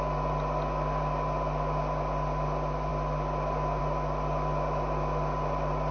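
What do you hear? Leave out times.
Steady single test tone from the Harrier CBX CB radio's speaker, the recovered audio of a modulated S9 test signal being received, over an even hiss and a low mains hum. The tone holds steady while the receiver's front end is being peaked.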